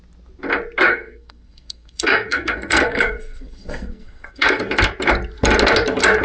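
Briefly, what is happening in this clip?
A metal tool on a radiator valve tail, turned to wind the tail out, clicks and grates in quick runs with short pauses.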